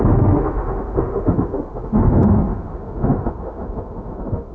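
Thunder rumbling in long rolls, swelling again about two seconds in, then fading away.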